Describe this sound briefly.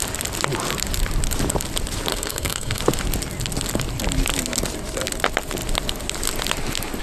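Wood campfire crackling, with frequent irregular sharp pops.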